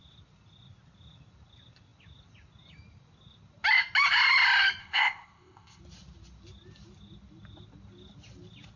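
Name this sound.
rooster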